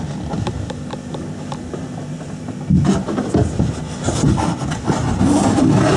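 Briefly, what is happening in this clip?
Cardboard kit box being handled.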